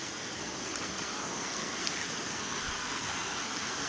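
Floodwater rushing steadily across a submerged road, a constant even rush of flowing water.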